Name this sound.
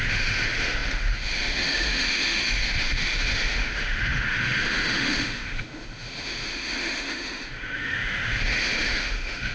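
snow carving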